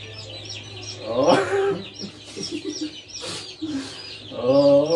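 Chickens calling: short high peeps repeating about three times a second, with a louder call about a second in and a longer rising call near the end.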